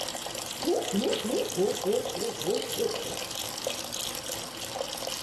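Chicken broth poured in a steady stream into a pot of diced vegetables, splashing into the liquid. In the middle, a quick run of rising glugs from the pouring container, about three a second.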